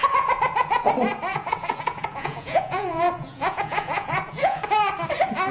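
A baby laughing hard in long runs of quick, high-pitched laughs, the pitch swooping up and down.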